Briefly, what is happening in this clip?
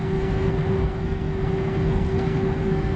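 Airbus A319 cabin noise while taxiing: the jet engines running at low power with a steady hum over a low rumble, heard from inside the cabin.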